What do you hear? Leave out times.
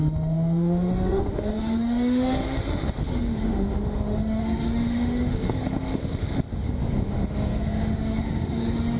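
Mitsubishi Lancer Evolution IV's turbocharged four-cylinder engine heard from inside the cabin, accelerating through the gears. Its pitch climbs in long sweeps broken by shifts.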